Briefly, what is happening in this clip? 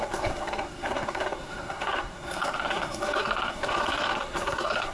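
Buffet dining-room clatter: tableware and stainless serving tongs clinking in short, irregular bursts.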